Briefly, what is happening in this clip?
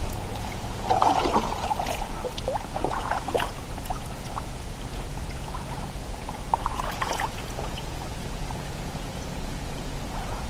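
Paddle strokes through shallow marsh water: the blade dips and swishes through.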